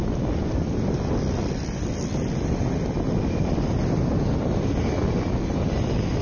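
Wind buffeting the microphone: a steady, loud low rumble with no clear events in it.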